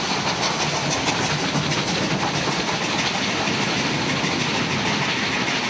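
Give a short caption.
Two Victorian Railways steam locomotives, R class R711 and K class K183, double-heading, with a fast, even exhaust chuffing that grows louder as they approach.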